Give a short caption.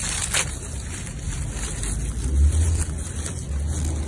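Radish leaves rustling and crinkling as hands push through and handle the foliage, a crisp crackle that sounds almost like plastic.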